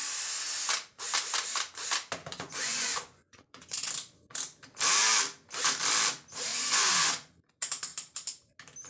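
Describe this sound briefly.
Bosch cordless drill-driver, refitted with a lithium battery pack, run in repeated short trigger bursts: the motor spins up and stops again and again. Its torque clutch ratchets while the chuck is held by hand, testing its torque.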